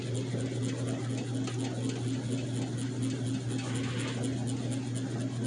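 Cheap mid-2000s ceiling fan running steadily: a constant motor hum with a faint, regular ticking several times a second. Not particularly quiet.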